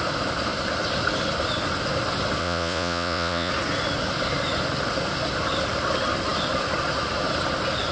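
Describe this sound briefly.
Floodwater rushing steadily through a small concrete culvert pipe under a sidewalk, a constant even wash of water noise, with faint short chirps over it.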